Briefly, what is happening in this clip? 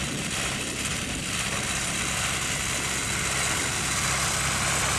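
Farm tractor's diesel engine running steadily while it pulls a seed drill, under a broad rushing noise.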